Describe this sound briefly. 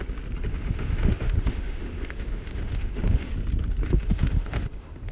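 Mountain bike rolling down rough, rocky singletrack: tyres crunching over dirt and rock with frequent sharp knocks and rattles, over wind rumbling on the microphone.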